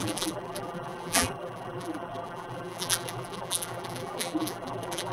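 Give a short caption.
Kapton tape being pulled off the roll and pressed onto a circuit board: an irregular run of crackles and sharp clicks.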